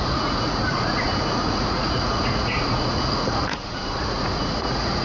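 Steady high-pitched trilling of crickets, with one sharp click about two-thirds of the way through.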